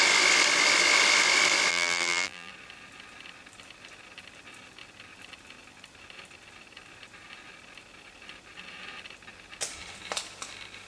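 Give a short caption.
Electric blender with a glass jar chopping apple and carrot chunks.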